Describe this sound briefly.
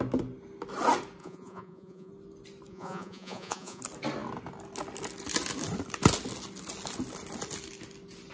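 A trading-card blaster box being unwrapped and opened by hand, with its plastic wrap and cardboard tearing and crinkling in irregular bursts of rustling, and foil card packs handled.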